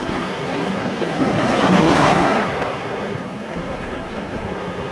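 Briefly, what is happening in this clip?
Small Mediterranean waves breaking and washing over a pebble beach.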